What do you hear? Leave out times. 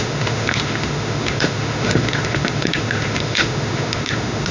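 Crane ultrasonic cool mist humidifier running with a quiet, steady low hum.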